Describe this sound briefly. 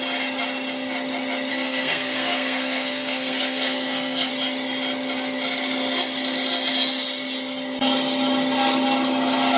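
Band saw running with a steady hum, its blade cutting curves through pine boards fed by hand.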